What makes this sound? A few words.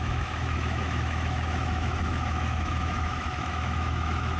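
skid-steer loader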